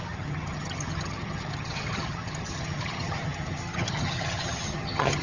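Feet wading through shallow river water with soft splashing and sloshing, over a steady low rumble. A single sharp knock sounds just before the end.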